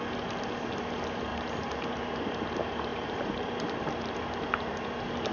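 A pot of rice-flour-thickened corn and shrimp soup boiling steadily, brought back to the boil for adding egg, with many small scattered pops and a faint steady hum underneath.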